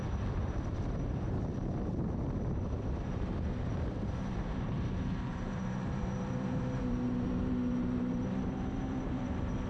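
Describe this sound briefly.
Supercharged mini jet boat engine running hard at speed, its pitch shifting up and down.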